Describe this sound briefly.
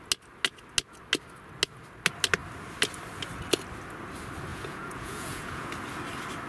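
Hatchet blade chopping into a thin wooden stick held on a log chopping block.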